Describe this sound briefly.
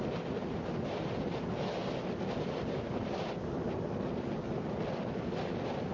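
Strong storm wind buffeting the microphone over the steady rush of heavy surf breaking on the beach. The noise is loud and continuous, with gusts flaring in and out.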